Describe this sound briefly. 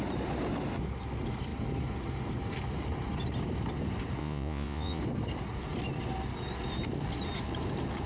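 Bulldozer at work: its engine runs steadily under a continuous clatter of clanks and scrapes from its tracks and the rock.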